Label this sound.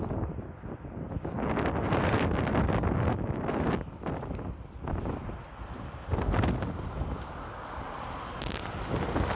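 wind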